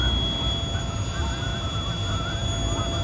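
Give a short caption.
64 mm electric ducted fan of a cardboard-and-foam RC Eurofighter Typhoon whining steadily as the jet flies overhead, its high pitch sagging slightly, over a low rumble.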